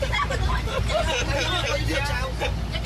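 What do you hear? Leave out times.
Steady low engine and road rumble inside the cabin of a moving van, with people chatting over it in several stretches.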